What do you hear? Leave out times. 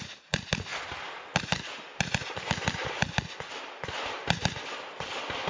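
Gunfire in a USPSA practical shooting stage: dozens of sharp shots fired in quick pairs and short strings, with brief gaps between target arrays.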